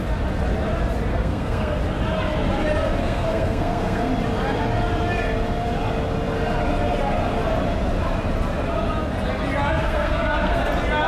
ISBT Bus Station, Delhi
Station before I took my bus to Mcleod Ganj. Insanity of crowds and confusion.
Delhi, India, 25 July 2011